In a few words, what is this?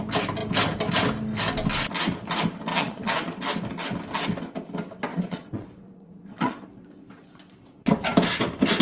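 ratchet wrench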